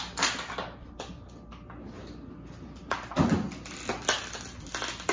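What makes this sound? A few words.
plastic bottle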